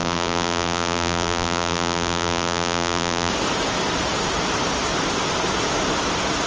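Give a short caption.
Heavy rain pouring steadily, an even unbroken hiss.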